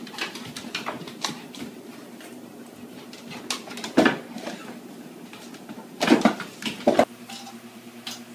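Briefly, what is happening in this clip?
Pets scuffling and playing on a hard floor: scattered light clicks and patters of paws and claws.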